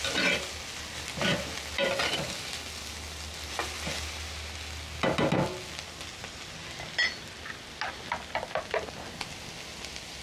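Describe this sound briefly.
A plastic spoon stirring green beans and onion in a clay cazuela, with scraping strokes over a faint sizzle.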